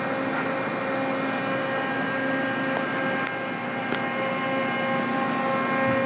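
Steady machine hum with a whine of several steady tones, as from running fans and electrical gear. A few faint clicks come about three to four seconds in.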